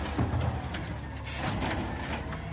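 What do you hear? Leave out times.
Automated side-loader garbage truck emptying a recycling cart, its diesel engine running steadily under the hydraulic arm. Several sharp knocks come as the cart is shaken into the hopper and brought back down.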